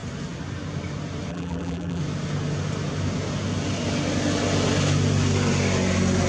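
A motor vehicle approaching, its engine hum and road noise growing steadily louder and loudest about five and a half seconds in.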